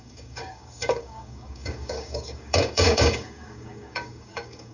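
Metal spoon stirring cooked rice in a metal pot, scraping and clinking against the pot now and then, with a burst of several louder knocks about three seconds in.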